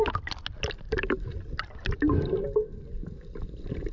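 Underwater sound of a speared fish being handled on the spear line: a quick series of clicks and knocks over gurgling water, with a faint steady hum coming in about halfway through.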